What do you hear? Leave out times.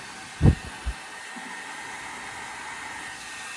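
Handheld hot-air blower running steadily with an even hiss and a faint whine, blowing cold air rather than hot.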